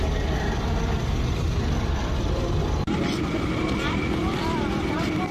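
Low steady rumble of an idling vehicle engine outdoors. About halfway through it breaks off abruptly and gives way to several people talking at once.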